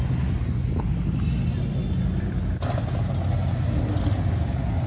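Loud, steady low rumble of car engines and exhausts, with one sharp click nearly three seconds in.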